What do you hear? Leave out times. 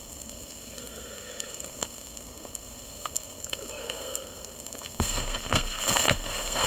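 Hatchet chopping at a dead branch lying in snow.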